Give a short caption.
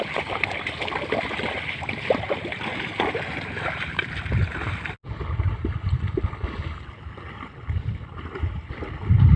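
Mud and water sloshing and splashing as water buffalo and a farmer wade and a wooden leveller is dragged through a flooded rice paddy, a dense crackle of small splashes.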